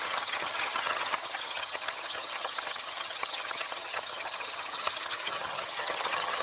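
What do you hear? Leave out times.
Chicken pieces and sliced onion sizzling steadily in hot olive oil in a pot on high heat.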